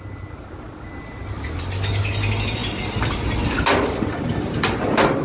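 Nissan Altima's 2.5-litre engine pulling the car up a car-carrier's steel loading ramp, its low rumble growing louder, with two sharp metallic clanks about three and a half and four and a half seconds in as the car rolls over the ramp.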